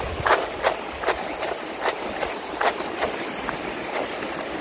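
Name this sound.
footsteps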